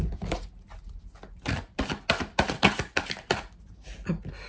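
A deck of oracle cards being shuffled and handled: a run of quick, sharp card clicks and flicks, thickest about halfway through, with a brief swish of cards near the end.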